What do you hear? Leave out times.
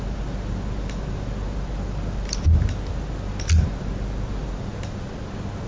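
Computer mouse clicking as path points are placed one after another.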